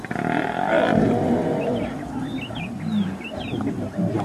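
Lions growling while an African buffalo bellows under attack, with a louder, drawn-out call in the first second and a half. A few short high chirps come in the middle.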